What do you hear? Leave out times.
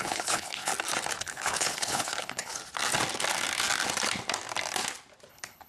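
Clear plastic blister packaging crackling and crinkling as it is pulled off a toy's cardboard backing.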